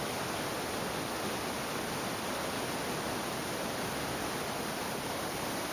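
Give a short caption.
Waterfall and the white-water cascades below it rushing over rock steps: a loud, steady rush of water that does not change.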